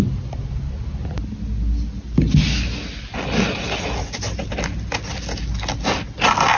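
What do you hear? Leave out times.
Hand tools scraping and prying at an old carpet pad glued to the floor.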